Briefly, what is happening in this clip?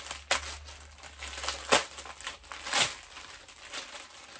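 Plastic bags crinkling and rustling as they are handled and pulled open, with irregular sharp crackles throughout.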